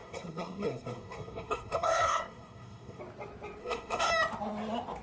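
Rooster calls: three short, loud calls about two seconds apart, the middle one the loudest.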